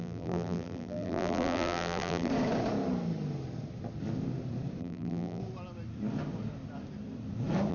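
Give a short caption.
Drift cars revving their engines hard as they pull away one after another.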